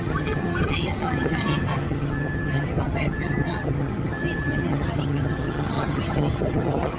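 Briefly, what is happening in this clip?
Car driving in city traffic, heard from inside the cabin: a steady low engine and road rumble with wind on the microphone.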